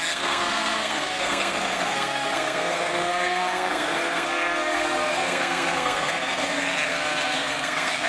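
A pack of classic racing motorcycles going through a corner, many engines running at once. Their overlapping pitches rise and fall as the riders roll off and accelerate out.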